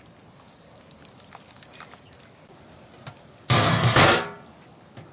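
A sudden loud, harsh clatter about three and a half seconds in, lasting under a second, over a quiet outdoor background with faint scattered ticks.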